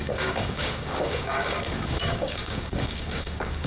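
Wooden spatula stirring and scraping smen (ghee) and oil heating in a stone-coated sauté pan, with a faint sizzle and scattered light ticks.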